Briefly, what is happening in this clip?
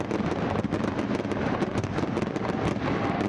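Fireworks display going off continuously: a dense, unbroken crackle of many rapid bangs and pops.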